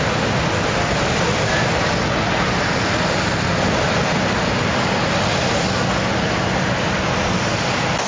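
Wind buffeting the camcorder microphone: a steady rushing noise with a heavy low rumble.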